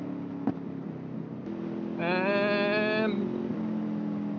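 Honda VFR800 V4 engine on overrun with the throttle shut at about 40 mph, with one sharp pop from the new aftermarket exhaust about a second in. In the middle a higher tone, rising a little in pitch, comes in for about a second and stops. The rider feels the bike needs a tune to go with its new exhaust.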